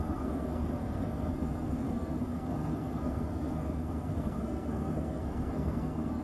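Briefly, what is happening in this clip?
Let 410's twin turboprop engines running steadily as the aircraft taxis, a loud low drone with a thin high turbine whine over it, heard close to the engine.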